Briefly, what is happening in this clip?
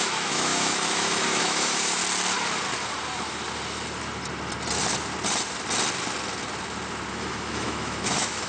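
Lifted four-wheel-drive pickup truck's engine revving hard while bogging through mud, its tires spinning and throwing mud.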